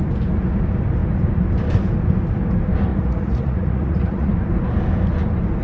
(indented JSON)
{
  "title": "boat dock and passing train, Vienna",
  "date": "2011-08-17 19:20:00",
  "description": "squeaking gate on a boat dock and a passing train behind",
  "latitude": "48.22",
  "longitude": "16.42",
  "altitude": "159",
  "timezone": "Europe/Vienna"
}